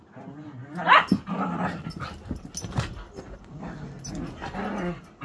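Two whippets play-fighting, growling and grumbling almost without a break from about half a second in, with a sharp rising yelp early in the tussle and scattered sharp clicks.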